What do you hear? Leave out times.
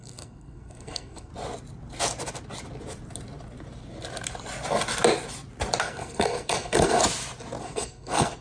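Takeout food packaging being handled: scattered sharp taps and knocks with rustling.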